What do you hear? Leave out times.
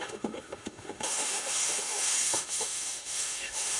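Metal dishes, pot lids and pans clinking and knocking as they are washed by hand.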